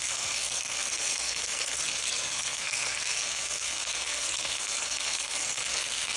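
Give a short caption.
Seasoned chicken breasts frying in oil in a cast iron skillet: a steady, high sizzling hiss dotted with many small pops and crackles of spitting oil.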